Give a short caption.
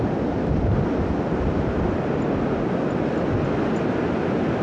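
Ocean surf breaking and washing ashore, a steady rushing.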